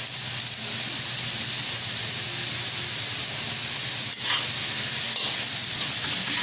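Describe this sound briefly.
Finely chopped carrots and green onions sizzling in oil in a wok, stirred and scraped with a metal spatula. A steady frying hiss.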